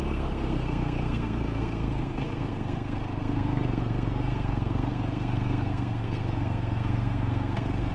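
TVS Apache RTR 200 4V motorcycle's single-cylinder engine running steadily under way, its pitch shifting a little as the rider works over a broken road.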